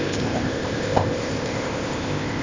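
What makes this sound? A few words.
machine hum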